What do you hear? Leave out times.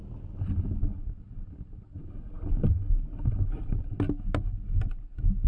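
Low rumble of wind and boat motion on the microphone of a camera on a small boat.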